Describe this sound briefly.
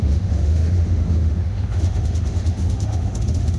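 A vehicle engine drones steadily at a low pitch.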